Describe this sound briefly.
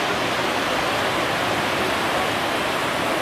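Whitewater rapids rushing steadily, a constant, even roar of churning river water.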